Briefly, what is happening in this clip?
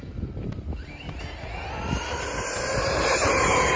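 Hobao Hyper SSTE electric RC truggy passing at speed.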